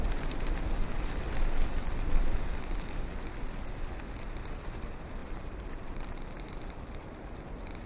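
Wind noise on the microphone: a loud, even rushing hiss with a deep rumble, swelling and dipping in gusts and easing off near the end.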